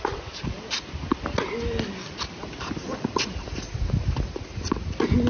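Tennis rally on a hard court: a racket striking the ball with sharp pops every second or two, the ball bouncing in between. A short voice-like sound follows two of the loudest hits.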